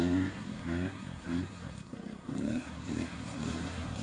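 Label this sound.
motorcycle engine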